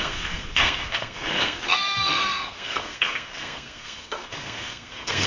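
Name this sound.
wood shavings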